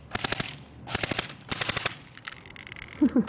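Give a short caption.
Airsoft rifle firing short full-auto bursts of BBs at a plastic CD case, each burst a fast rattle of shots.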